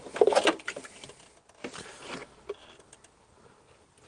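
Plastic coolant expansion tank being worked loose and lifted out of a car's engine bay: a scraping rustle about half a second in, then scattered light knocks and clicks of plastic against the bodywork.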